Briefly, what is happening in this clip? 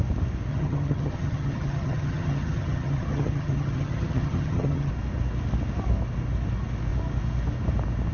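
Passenger ferry under way: a steady low engine drone, with wind noise on the microphone and the rush of sea water.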